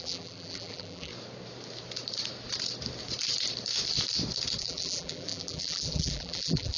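Trading card booster pack's foil wrapper crinkling and being torn open, a rapid run of sharp crackles starting about two seconds in.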